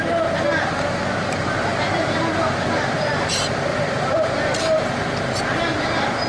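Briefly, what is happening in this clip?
Roadside street ambience.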